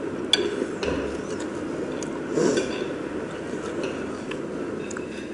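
Metal knife and fork clinking and scraping on a plate while cutting a battered spam fritter, with a sharp clink a little under half a second in and a louder scrape about two and a half seconds in.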